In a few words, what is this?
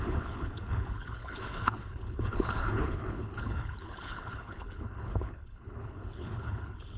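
kayak paddling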